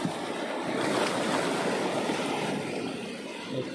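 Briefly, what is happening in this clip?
Sea waves washing and splashing over shoreline rocks: a continuous rushing surf that swells and eases a few times.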